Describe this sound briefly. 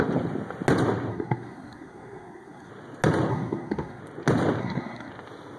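Aerial firework shells bursting overhead.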